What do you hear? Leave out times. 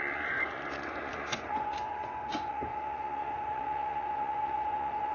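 AM radio receiving an Emergency Alert System broadcast over steady static hiss: two short warbling data bursts of the EAS header.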